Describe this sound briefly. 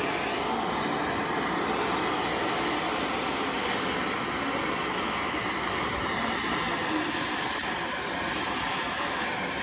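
Oxy-fuel heating torch flame burning with a steady rushing hiss as it heats spots on a steel beam, heat-straightening the beam's welding distortion.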